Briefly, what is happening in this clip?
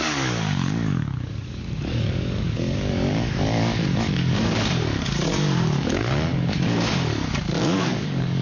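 Motocross bike engines revving hard and backing off again and again.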